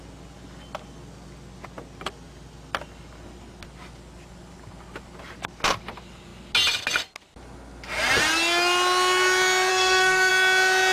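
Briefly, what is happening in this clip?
A few scattered clicks and knocks.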